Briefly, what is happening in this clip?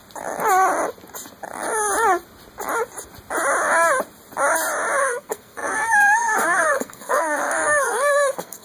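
Newborn puppy whining.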